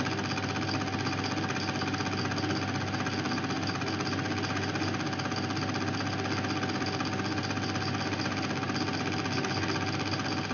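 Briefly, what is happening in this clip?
Film projector running: a steady, rapid mechanical clatter from the film-advance mechanism, unchanging throughout, with a faint constant hum.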